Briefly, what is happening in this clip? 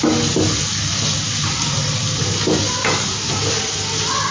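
Black chickpeas (kala chana) in spice masala sizzling in a pan on the gas stove while a spoon stirs them, with a few short clinks of the spoon against the pan. They have been cooking covered on low flame for five minutes and are being checked.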